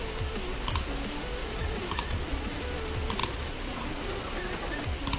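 Computer mouse clicking: a handful of sharp clicks, some in quick pairs, spaced a second or two apart.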